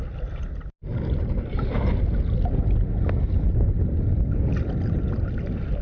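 A boat under way: a loud, steady rumble of motor, water and wind buffeting the microphone. The sound cuts out completely for a moment about a second in.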